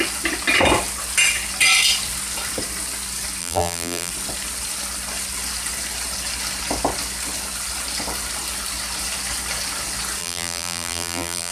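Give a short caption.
Boneless beef short ribs frying in a skillet, a steady sizzle.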